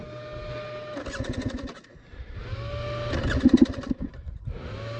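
Dirt bike's electric starter cranking the engine in repeated tries, each a short whine followed by a burst of rapid chugging, two full tries and the start of a third. The engine doesn't fire because the kill switch is off.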